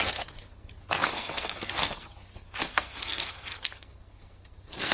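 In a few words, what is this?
dry leaves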